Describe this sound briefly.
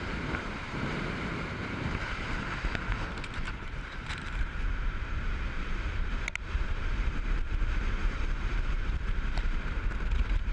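Wind rushing over a GoPro Hero3's microphone on a fast bicycle descent, a loud steady low rumble.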